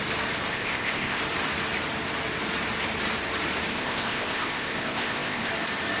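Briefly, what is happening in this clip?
Hydraulic horizontal baling press running: a steady, loud machine din with several steady hum tones.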